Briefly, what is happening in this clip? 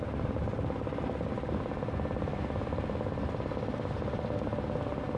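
A boat's engine running steadily, a constant drone with a fast throb to it.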